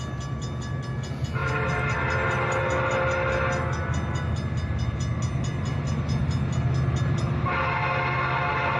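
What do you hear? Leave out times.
Diesel freight locomotive's air horn sounding three long blasts, the last the loudest, over a steady low rumble of the approaching train. The blasts get louder as the train nears.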